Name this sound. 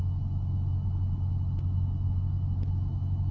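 aircraft engine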